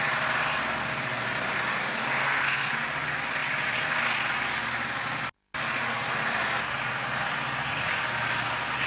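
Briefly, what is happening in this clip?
Diesel locomotives working hard under load as they haul a loaded coal train up the grade: a steady, heavy engine drone with a low throb.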